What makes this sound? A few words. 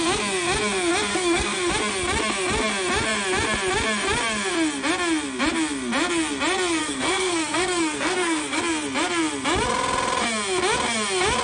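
motorcycle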